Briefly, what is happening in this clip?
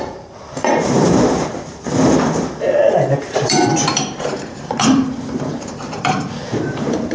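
Irregular metal clinks and knocks, some briefly ringing, from hand work on the steel pulleys, belt tensioner and drive parts of a combine header while the tensioner is loosened and the drive belt is worked off.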